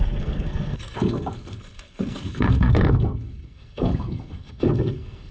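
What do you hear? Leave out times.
Steady rumble of a boat under way, with wind and motor noise.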